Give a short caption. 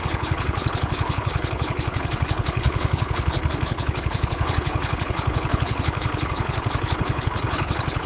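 Small electric motor on a toy DIY tractor running and driving a miniature chaff cutter by belt, the blades chopping fed grass with a rapid, even clatter.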